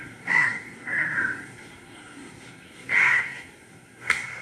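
Crow cawing: three short, harsh caws about half a second, one second and three seconds in. A single sharp knock sounds near the end.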